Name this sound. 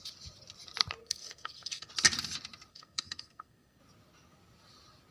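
plastic pouch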